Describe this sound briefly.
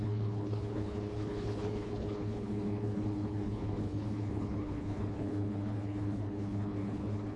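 Twin 115 hp outboard motors running steadily with the boat under way, a constant low hum, over the rush of water in the wake.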